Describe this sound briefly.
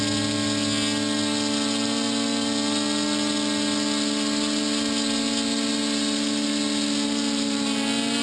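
Hexacopter drone's electric motors and propellers buzzing steadily in flight, heard from the onboard camera.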